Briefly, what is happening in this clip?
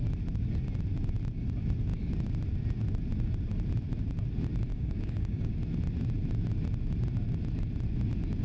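Steady low rumble of a jet airliner's cabin in flight: engine and airflow noise heard from a window seat.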